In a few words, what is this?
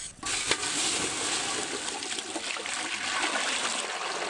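water pouring, chopping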